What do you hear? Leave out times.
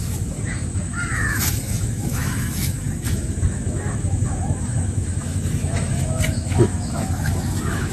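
Crows cawing a few times at a distance over faint open-air background rumble, with a few light clicks.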